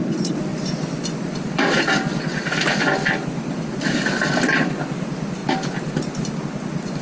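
Metal fire tool raking lumpwood charcoal around a steel fire bowl: clinking and scraping in two bursts, about one and a half and four seconds in, then a single knock a little later.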